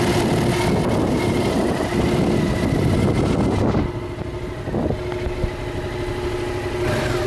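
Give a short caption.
Yamaha XSR700's 689 cc parallel-twin engine idling.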